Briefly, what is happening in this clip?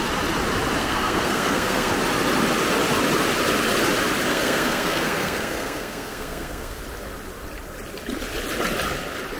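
Ocean surf.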